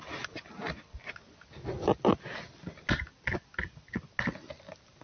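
Slime being worked and cut up by hand in a small plastic tub: an irregular run of small sticky clicks and pops, the loudest a few crackles about two to three seconds in.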